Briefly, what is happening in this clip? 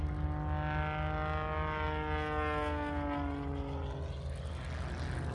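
Aerobatic biplane's piston engine and propeller running in flight overhead.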